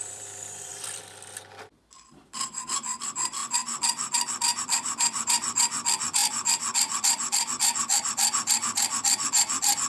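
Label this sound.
file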